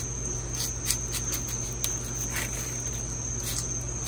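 Knife cutting watermelon into a stainless steel bowl: a few soft, short cutting sounds and light taps. A steady high-pitched whine and a low hum run underneath.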